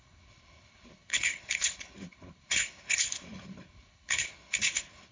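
Plastic crocodile grabber toy on a scissor arm clacking: sharp plastic clicks in pairs, three times, about a second and a half apart.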